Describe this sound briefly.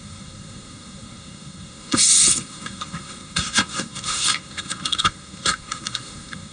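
A CD booklet and plastic jewel case being handled.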